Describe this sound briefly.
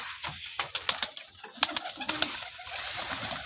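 Domestic pigeons cooing softly.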